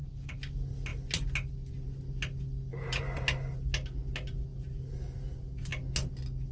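Metal hose clamp being worked loose with a hand tool: irregular sharp metallic clicks and ticks, about a dozen, with a brief rustle about three seconds in.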